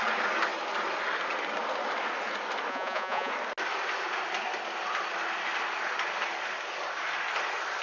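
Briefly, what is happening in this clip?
Model railway train running along the track, a steady rolling rush with wheels clicking over the rail joints.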